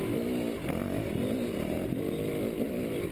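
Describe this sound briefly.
Dirt bike engine revving up and down over and over as the bike is ridden up a rocky trail.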